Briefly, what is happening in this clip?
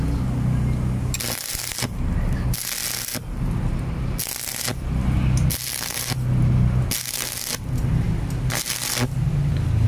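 Stick (arc) welding a steel angle bar onto a scaffolding clamp: the electrode's arc crackling and sizzling, stopping and restriking several times.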